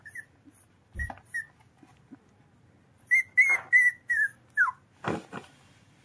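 A young puppy whimpering in short, high-pitched squeaks: a few scattered ones at first, then a quick run of about five, the last sliding down in pitch. It is distress while ticks are being picked from its ear.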